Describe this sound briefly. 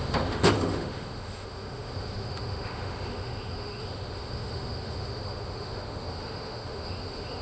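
Steady, high-pitched chirring of crickets or other insects over a low rumble.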